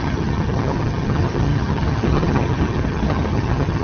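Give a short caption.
Running noise of a fast passenger train heard at an open coach door: a steady rumble of wheels on rail with rushing air.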